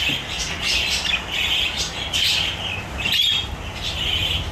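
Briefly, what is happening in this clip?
Budgerigars chattering and warbling steadily.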